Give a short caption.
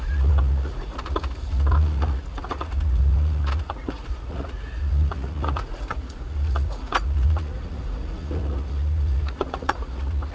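Off-road 4x4's engine running at low revs, surging up and down as it crawls over rocks, with repeated knocks and clicks from the rig working over the terrain.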